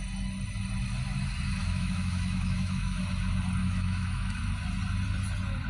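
Diesel railcars of Adelaide's 3000/3100 class running at the station as one pulls in, a steady low engine hum that grows a little louder about two seconds in.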